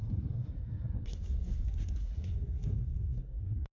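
Heavy, steady low rumble of wind and body movement on a body-worn camera's microphone. From about a second in it is joined by clicks and rattles of gear being handled on a metal deck. The sound cuts off abruptly just before the end.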